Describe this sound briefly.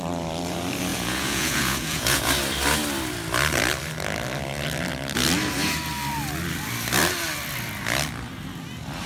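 Motocross dirt bikes racing past on a dirt track, their engines revving up and dropping back again and again as they accelerate, shift and pass.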